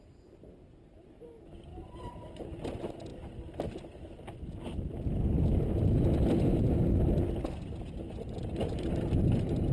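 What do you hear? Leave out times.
Mountain bike riding down a dirt singletrack, heard from a camera on the rider: tyre rumble over dirt and roots with scattered rattles and knocks from the bike.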